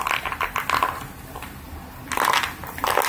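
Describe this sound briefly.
Cat playing with a small furry toy mouse on a carpet.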